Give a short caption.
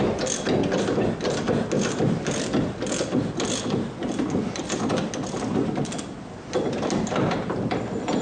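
Socket ratchet clicking rapidly in quick runs as it backs out the front wheel hub's mounting bolts.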